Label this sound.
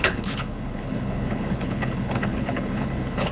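hand tools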